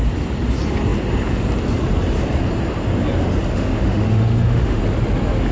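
Steady low rumble of outdoor background noise, with a faint low hum that swells about three and a half seconds in and fades a second and a half later.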